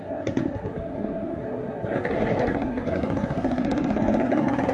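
Several motorcycle engines idling and running close by, growing louder about two seconds in.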